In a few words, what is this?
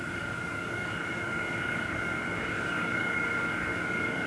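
bang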